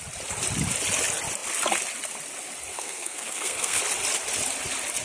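Shallow water sloshing and trickling as someone wades and pushes a rake through it, with a few soft knocks.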